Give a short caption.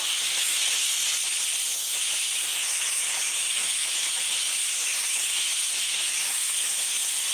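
Handheld steam cleaner jetting steam from its wand nozzle onto a stone wall.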